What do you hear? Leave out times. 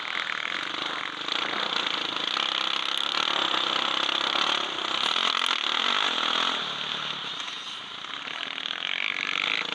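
Motocross bike engine revving up and easing off again and again as it is ridden round a dirt track, heard from a helmet camera.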